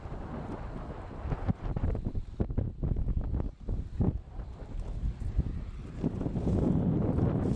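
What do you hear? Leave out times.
Wind buffeting the microphone in gusts.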